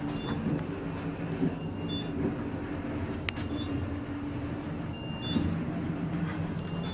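Fujitec traction elevator car in travel, heard from inside the cab: a steady low hum and rumble of the ride, with one sharp click about three and a half seconds in.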